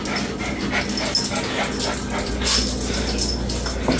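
Chihuahua–Jack Russell mix dog making faint small sounds while begging for treats, with soft ticks and one brief falling whimper about four seconds in.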